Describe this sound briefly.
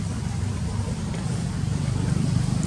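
Steady low motor drone, like an engine running, with a couple of faint clicks.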